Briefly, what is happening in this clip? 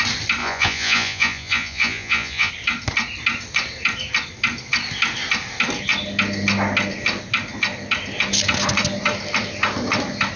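Grandfather clock's brass movement ticking: the escapement gives a steady, even train of sharp ticks.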